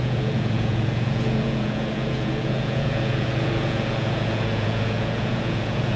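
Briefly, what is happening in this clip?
An engine running steadily.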